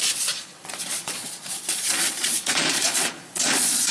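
Wire-mesh drawer unit rattling and scraping as its contents are rummaged through and the top drawer is slid back in: a few short rustling, scraping bursts, with two louder ones in the second half.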